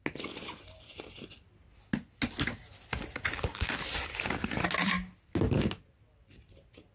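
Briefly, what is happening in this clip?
Thin clear plastic cups and a plastic saucer being handled, crinkling and clicking in several noisy bursts.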